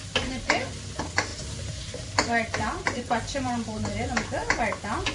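Wooden spatula stirring chopped onions frying in oil in a nonstick wok: a steady sizzle under repeated scrapes and knocks of the spatula against the pan, about one or two a second.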